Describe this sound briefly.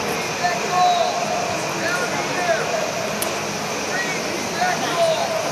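Reverberant ambience inside an air-supported sports dome: the steady rushing noise of the dome's fans runs under distant, echoing shouts and calls from soccer players and onlookers.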